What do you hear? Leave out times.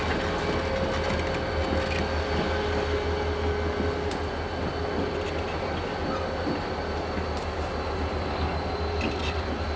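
Reading and Northern diesel-electric locomotive 3057 approaching and passing at low speed: its diesel engine runs with a steady deep hum and a steady high whine, growing louder as it comes close, with wheels clicking over the rails as it goes by.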